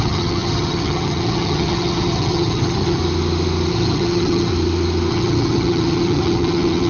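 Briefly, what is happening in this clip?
Heavy road-construction machine's diesel engine running steadily.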